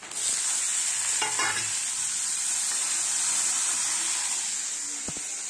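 Food frying and sizzling in a pan on a gas stove: a steady loud sizzle starts suddenly about half a second in. A wooden spatula scrapes and stirs in the pan one and a half seconds in, and there is a single short knock near the end.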